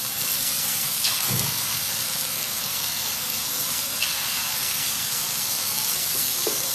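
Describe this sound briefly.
Marinated chicken pieces deep-frying in hot oil in a kadai, a steady sizzle with small crackles.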